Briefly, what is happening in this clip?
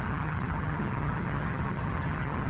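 Steady, even rushing noise with a low rumble underneath and no distinct events, loud throughout.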